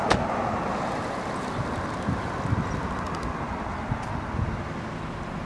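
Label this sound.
car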